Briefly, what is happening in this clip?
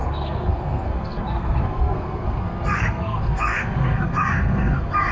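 Birds chirping and calling outdoors.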